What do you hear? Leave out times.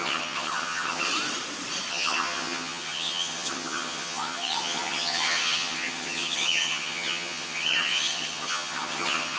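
Several birds chirping and trilling over a steady outdoor hiss, many short overlapping calls.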